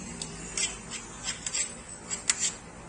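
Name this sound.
puri shells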